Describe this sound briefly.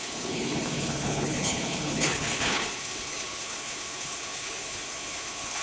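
Steady machine-shop noise with a faint hum from running machinery.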